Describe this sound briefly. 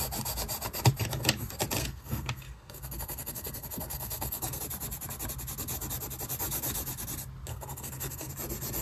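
Green colored pencil scratching over sketchbook paper in quick back-and-forth shading strokes, faint and continuous with a few brief pauses.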